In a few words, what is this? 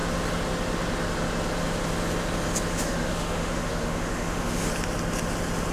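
car engine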